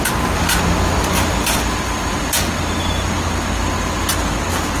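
A wire cage trap being handled and set down in dense brush: a handful of separate sharp clicks and snaps, about five in all, over a low steady rumble.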